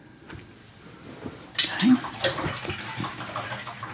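Acrylic paintbrush being rinsed in a cup of water, swishing with a couple of sharp taps against the cup. It starts about two seconds in.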